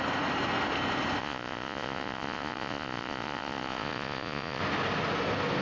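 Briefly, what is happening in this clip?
Fire engines' heavy diesel engines running in a steady drone.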